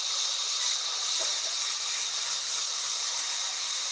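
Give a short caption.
Band sawmill blade ripping lengthwise through a mahogany log: a loud, steady, high hiss of the cut that runs without a break.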